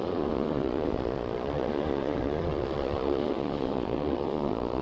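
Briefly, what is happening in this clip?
Steady, loud rush of breaking surf mixed with wind buffeting the microphone.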